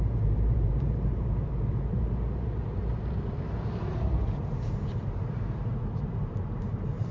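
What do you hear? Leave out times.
Car driving along a road: a steady low rumble of engine and tyre noise.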